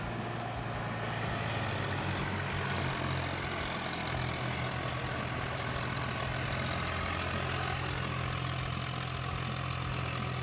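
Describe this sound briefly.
Swaraj 834 tractor's diesel engine running steadily under heavy load, towing a mud-stuck tractor and loaded sugarcane trolley on a rope.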